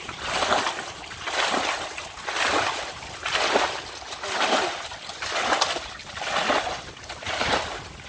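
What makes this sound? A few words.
water splash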